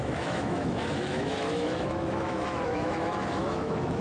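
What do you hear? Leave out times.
360 sprint car engines running hard at racing speed, a loud steady engine noise whose pitch keeps rising and falling.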